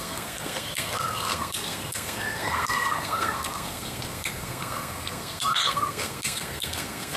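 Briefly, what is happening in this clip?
Close-up crunching and chewing of crisp, deep-fried mole crickets.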